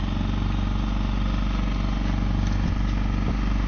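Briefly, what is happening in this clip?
A small sailboat's motor running steadily while motoring.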